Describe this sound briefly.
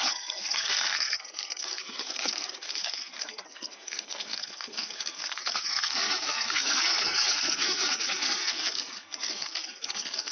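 Water sloshing and draining from a plastic bucket of wet fossil gravel as it is swirled and rinsed, with small stones, shell bits and garfish scales rattling against each other and the bucket.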